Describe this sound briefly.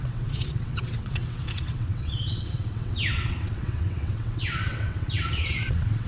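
Outdoor animal calls: about nine high calls, each sliding down and ending on a short held note, scattered among short crackles and clicks like dry leaves being disturbed, over a steady low rumble.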